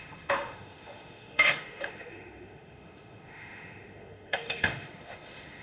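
Ceramic dishes and a metal spoon clinking: a few sharp knocks and clinks of a spoon against ceramic bowls and of crockery set down on a stone countertop. The loudest comes about one and a half seconds in, and a close pair about four and a half seconds in as a ceramic bowl is turned upside down onto a plate.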